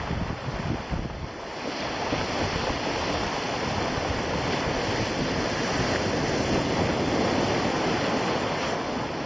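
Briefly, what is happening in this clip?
Sea surf breaking on a stony shore.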